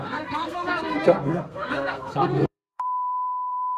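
Men's voices arguing. About two and a half seconds in, the audio cuts out completely, and a steady 1 kHz censor bleep starts soon after, masking abusive language in the quarrel.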